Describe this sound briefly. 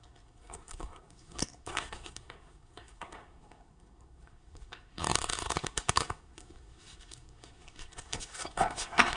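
A deck of oracle cards taken out of its cardboard box and shuffled by hand: irregular rustles, slides and soft taps of the cards, in several bursts.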